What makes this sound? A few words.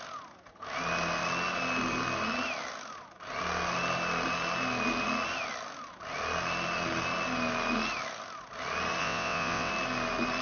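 electric slicer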